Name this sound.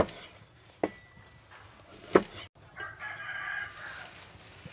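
cleaver, chickens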